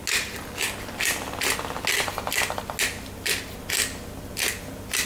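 Pepper mill being twisted to grind black peppercorns: a run of crunchy, ratcheting clicks about twice a second, stopping shortly before the end.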